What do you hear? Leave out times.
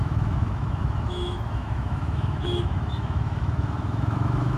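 TVS Apache RTR 180's single-cylinder engine running steadily at low speed in traffic, heard from the saddle with wind and road noise. A few brief high tones sound over it.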